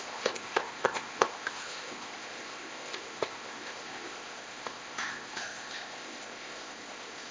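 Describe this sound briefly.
Cleaver chopping cooked pork offal on a wooden cutting board.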